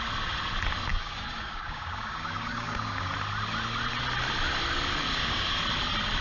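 Police motorcycle siren sounding a fast, repeated rising-and-falling yelp, over the motorcycle's own engine revving up and down during a pursuit.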